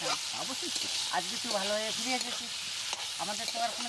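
Men's voices talking over a steady hiss.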